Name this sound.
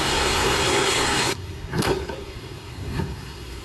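pouring water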